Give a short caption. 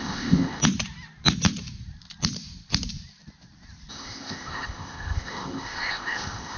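Snow geese calling, a dense, continuous chorus of high honks. Two volleys of shotgun blasts cut through it.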